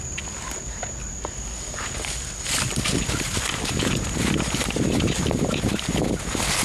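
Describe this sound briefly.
Fast footsteps crashing through forest undergrowth.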